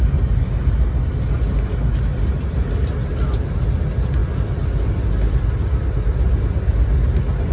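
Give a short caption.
Steady low rumble of a VIA Rail passenger car rolling along the track, heard from inside the coach.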